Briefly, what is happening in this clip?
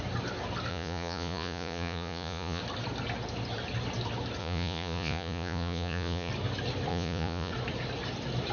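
Steady trickling and dripping of water in aquarium tanks, with a low steady hum underneath.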